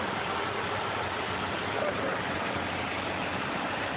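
Cessna 152's four-cylinder Lycoming engine and propeller running steadily, heard from inside the cockpit with a constant rush of air noise.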